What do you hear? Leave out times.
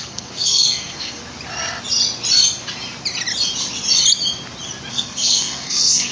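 A flock of aviary birds chirping and squawking without pause: dense, high-pitched calls in quick overlapping clusters.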